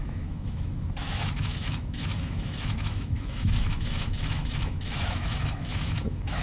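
A silent pause at a lectern microphone: quiet room tone with faint rustling and small clicks, and a soft low thump about three seconds in.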